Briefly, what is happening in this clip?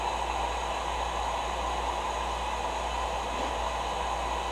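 Electric Maxant honey extractor running with a steady motor whir and low hum while it spins frames.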